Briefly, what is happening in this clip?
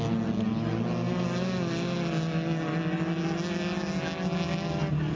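Several small racing car engines running at high revs together, their notes overlapping and rising and falling in pitch as the cars accelerate and lift through the corner.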